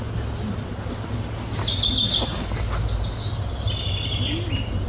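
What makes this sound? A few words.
bird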